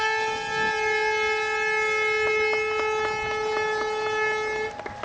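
A starting horn sounding one long steady blast of about five seconds, which signals the start of an open-water swimming race. It cuts off sharply, with faint splashing under its second half.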